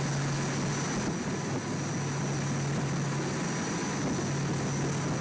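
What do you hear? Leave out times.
Twin MTU diesel engines driving Hamilton waterjets at high speed: a loud, steady low drone over the rush of the churning wake.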